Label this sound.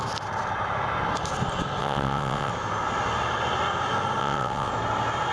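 truck engine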